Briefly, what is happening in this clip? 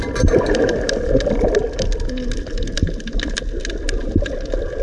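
Underwater sound heard through an action camera's housing: a muffled low water rumble with scattered crackling clicks and a few louder knocks.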